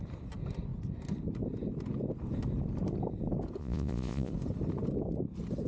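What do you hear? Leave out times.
Mountain bike being ridden fast over dirt jumps and down a dirt trail: a steady low rushing noise from the riding, with the bike rattling and knocking over bumps.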